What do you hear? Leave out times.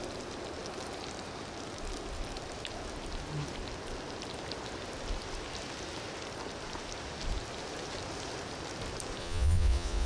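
Steady sizzling hiss of meatloaf juices cooking in a glass baking dish over a charcoal kettle grill, with a few faint ticks and crackles.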